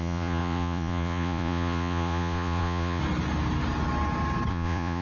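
A crane's engine running steadily while it unloads a truck, a low, even rumble with faint steady tones over it.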